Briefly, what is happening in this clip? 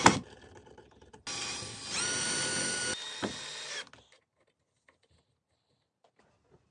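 Cordless drill boring a twist bit into a pine table leg.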